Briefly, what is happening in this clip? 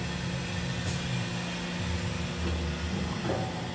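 Mazak VCN-530C-II vertical machining center running under power, a steady hum and hiss with low motor tones that shift a few times.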